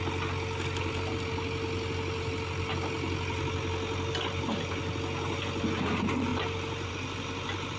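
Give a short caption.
JCB 3DX backhoe loader's diesel engine running steadily while the backhoe arm digs mud, with a few sharp knocks from the bucket and soil.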